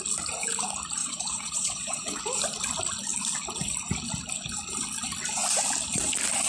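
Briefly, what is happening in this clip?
Shallow stream babbling over stones, a steady trickling gurgle with small splashy ticks.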